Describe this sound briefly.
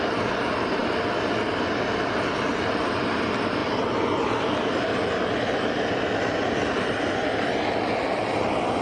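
Handheld gas torch burning steadily with a loud rushing flame, heating a copper boiler tube before silver soldering.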